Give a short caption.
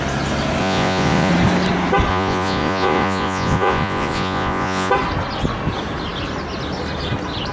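2013 Dodge Charger engine being remote-started: it cranks and flares with a rising pitch, with a few sharp clicks.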